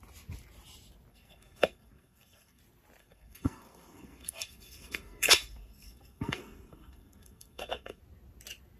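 Acrylic standee pieces handled: scattered small plastic clicks and rustles, with one sharper crackle about five and a half seconds in.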